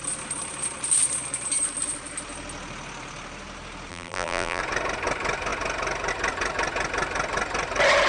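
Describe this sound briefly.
Vehicle engine sound running and revving in edited blocks that switch on and off abruptly, louder in two long stretches with quieter running between.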